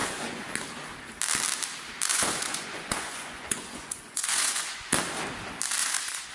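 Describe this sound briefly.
Fireworks going off: a fast, irregular string of bangs and crackling bursts.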